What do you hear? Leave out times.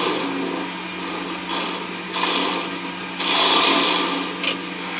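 Bowl gouge cutting into a spinning oak blank on a wood lathe, hollowing its centre.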